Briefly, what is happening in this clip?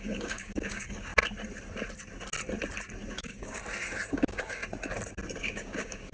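Close-miked eating sounds: chewing and wet mouth smacking of rice and curry eaten by hand, a steady stream of irregular smacks and clicks.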